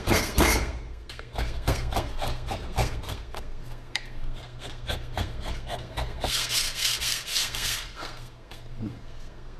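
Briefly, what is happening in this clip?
A hand edge tool scraping and shaving a wooden scabbard blank held in a bench vise, curling off wood shavings.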